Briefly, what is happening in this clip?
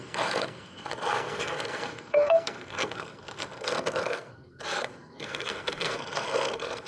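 Pink plastic scraper scraping thick built-up frost off the inside walls of a freezer in repeated rasping strokes of uneven length.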